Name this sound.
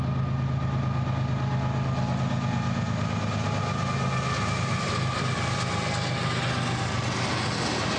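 freight train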